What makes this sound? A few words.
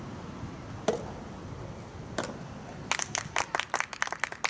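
clapping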